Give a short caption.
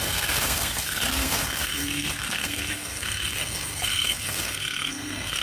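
Chorus of frogs calling after rain.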